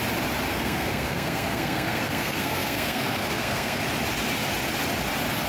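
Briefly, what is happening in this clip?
Sea surf breaking and washing up a sandy beach: a steady rushing of small waves that swells and eases.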